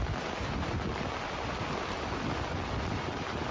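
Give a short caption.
Heavy rain falling steadily on paved ground and floodwater, an even hiss.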